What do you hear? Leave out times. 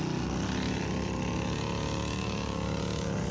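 2016 Honda Rubicon ATV's single-cylinder engine running close up as it rides through mud, its pitch rising and falling over and over as the throttle is worked.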